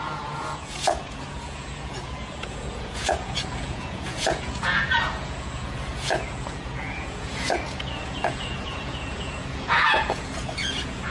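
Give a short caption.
Kitchen knife chopping vegetables on a thick round wooden chopping block.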